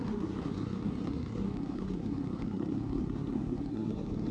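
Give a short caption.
Briggs & Stratton LO206 single-cylinder four-stroke kart engine at racing speed. Its revs climb steadily.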